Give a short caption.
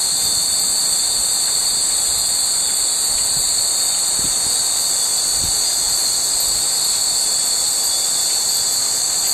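Dense, steady chorus of insects: a continuous high-pitched shrilling that holds at one level without a break.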